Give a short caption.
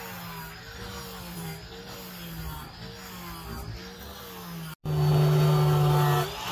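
Angle grinder with a flap disc grinding and smoothing a leaf-spring steel knife blade.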